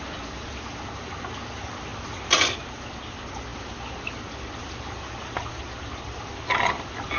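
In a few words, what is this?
water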